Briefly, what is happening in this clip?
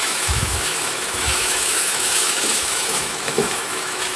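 A pumpkin stir-fry sizzling in a nonstick frying pan as a spatula stirs and scrapes it.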